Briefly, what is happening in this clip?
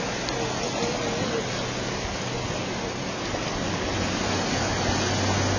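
Sea washing against the rocky shore below, a steady rushing surf noise.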